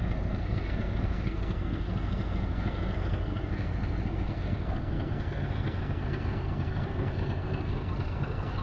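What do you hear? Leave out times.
Diesel engines of a pusher tug driving a barge along a canal.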